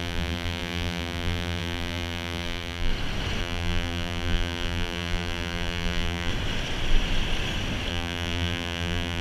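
Steady rush of river water flowing over shallow riffles and small rapids, with an uneven low rumble of wind on the microphone.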